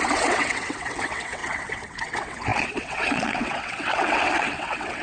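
Shallow muddy water splashing and sloshing as people grab at a fish and wade through it, with louder splashes at the start and again about three and a half seconds in.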